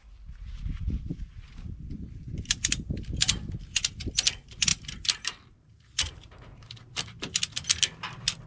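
Ratchet tie-down strap being cranked tight: runs of sharp metallic clicks from the ratchet, beginning a few seconds in and coming in quick groups with short pauses. Low thumps and rumble from handling the strap and truck come before them.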